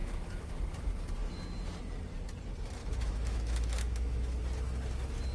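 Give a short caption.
A 14-wheeler diesel truck's engine running under way, with a steady low rumble of engine and road heard from inside the cab.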